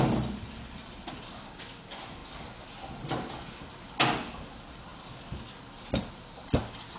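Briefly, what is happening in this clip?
Wooden rolling pin working a sheet of fondant on a worktop.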